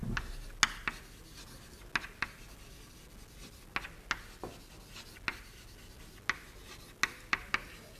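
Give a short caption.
Chalk writing on a chalkboard: faint, irregular sharp taps and short scrapes as the chalk strikes and drags across the board.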